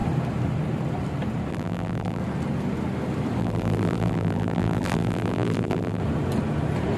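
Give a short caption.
Steady rumble of road traffic passing, swelling and easing.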